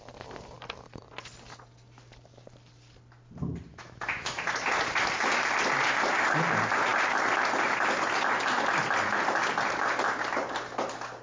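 Audience applause: a room full of people clapping, starting about three and a half seconds in, swelling and then dying away near the end.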